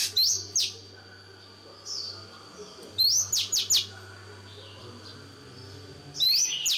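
Female Oriental magpie-robin singing three short phrases about three seconds apart. Each phrase is a rising whistle followed by a quick run of three or four sharp, falling notes.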